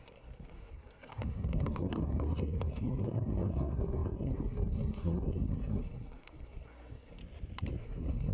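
Wind buffeting the microphone of a camera on a downhill mountain bike, over the rattle of the bike and its tyres on a gravelly dirt trail, with scattered clicks and knocks from loose stones and the frame. The rumble comes in strongly about a second in.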